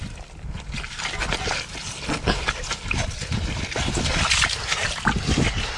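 A small pick and gloved hands digging through wet gravel, shell grit and mud: irregular crunching, scraping and squelching.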